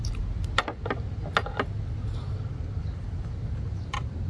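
Chewing and mouth smacks of someone eating spicy papaya salad: a few sharp clicks, most in the first two seconds and one more about four seconds in, over a steady low rumble.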